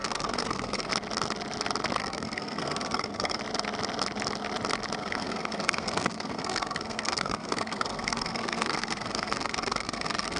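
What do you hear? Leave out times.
Motorcycle engine running steadily at road speed, under a constant rush of wind noise on the microphone.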